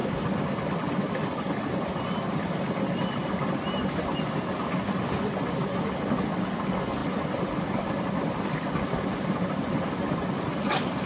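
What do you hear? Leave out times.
A steady engine hum running on without change.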